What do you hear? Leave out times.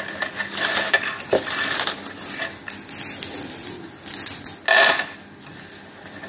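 Dry penne pasta tubes clicking against each other, the cardboard and the tabletop as they are handled and threaded onto a string, with soft rustling of string and paper.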